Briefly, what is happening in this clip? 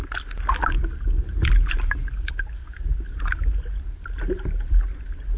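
Windsurf board planing over sea chop: water rushing and splashing against the hull, with wind buffeting the microphone as a steady low rumble.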